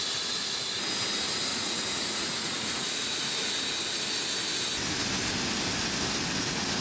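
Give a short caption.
Tu-160 bomber's jet engines running.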